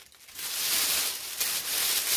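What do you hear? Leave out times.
Kitchen knife sawing into a whole pineapple's tough rind in a few rough, scraping strokes.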